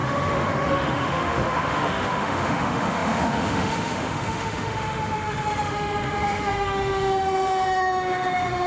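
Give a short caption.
Fire apparatus siren sounding a long wail that falls slowly and steadily in pitch, over the rumble of traffic.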